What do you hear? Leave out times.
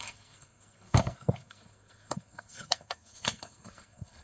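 Plastic crate and laundry basket being handled on a plastic washbasin.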